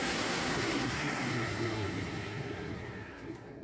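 Small electric hoist motor running loudly with a steady hum, fading away over the last couple of seconds as it stops.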